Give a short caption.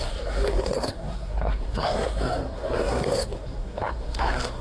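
Close-miked eating sounds.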